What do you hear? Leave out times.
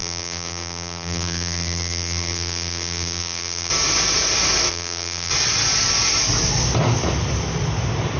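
Handheld flexible-shaft rotary tool running with a high whine as its bit works a clear acrylic amulet frame.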